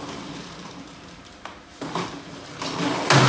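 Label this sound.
toy car wheels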